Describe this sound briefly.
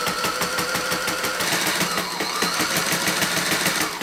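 Sailrite sewing machine stitching canvas at speed, a rapid, even clatter of the needle.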